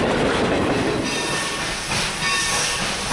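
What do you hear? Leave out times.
Passenger coaches rolling past close by with a rumble and wheels clicking over rail joints.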